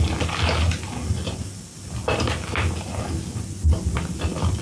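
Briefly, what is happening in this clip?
Reformed gym chalk blocks and loose chalk powder being crushed and squeezed by hand in a steel bowl: irregular soft crunching and crumbling, with hands scraping against the metal bowl.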